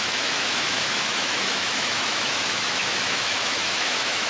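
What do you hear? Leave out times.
A steady, even hiss with occasional small ticks.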